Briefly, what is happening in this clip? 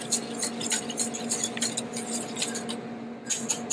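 Wire whisk beating heavy cream and egg yolks in a stainless steel bowl, the wires clinking rapidly against the metal. A steady hum runs underneath.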